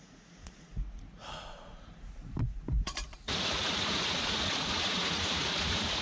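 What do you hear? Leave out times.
Small snowmelt stream splashing over rocks in little cascades.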